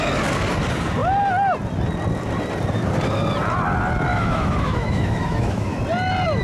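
Expedition Everest roller coaster train running fast down the track with a loud, steady rumble. Riders scream over it in rising-then-falling yells, once about a second in and again near the end.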